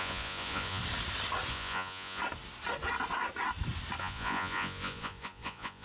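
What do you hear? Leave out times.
Hot masala gravy sizzling as it is poured into a hot metal pan of idiyappam and scrambled egg.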